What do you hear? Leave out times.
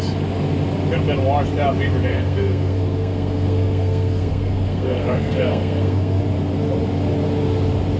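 John Deere excavator's diesel engine running steadily under load, heard from the cab, with hydraulic tones that shift as the boom and bucket work. A few short knocks from the bucket handling mud and sticks stand out over the engine.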